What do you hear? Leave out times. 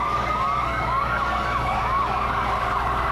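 Several fire truck sirens sounding at once: overlapping rising-and-falling wails.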